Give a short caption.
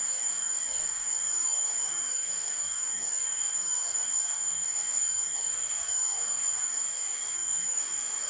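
A loud, steady high-pitched whine over a hiss, unchanging throughout.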